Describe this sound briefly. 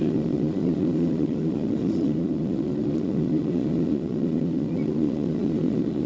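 Cabin noise inside a Boeing 737-700 climbing out: the steady, deep rush of its CFM56-7B turbofans and the airflow over the fuselage at climb power, with a faint high whine above it.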